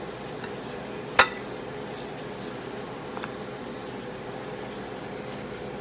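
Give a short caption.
Dishes clinking while food is plated.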